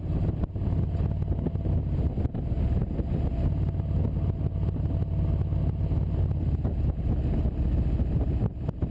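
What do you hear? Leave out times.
Kawasaki Vulcan Voyager VN1700 V-twin engine running steadily at cruising speed, mixed with heavy wind rush on the bike-mounted microphone.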